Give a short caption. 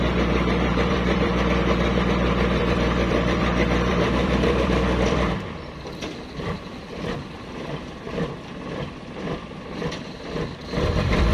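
Steady drone of a sand-dredging boat's engine running at the river's sand-mining spot.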